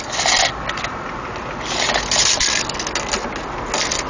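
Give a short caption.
Hermle pendulum wall clock ticking steadily.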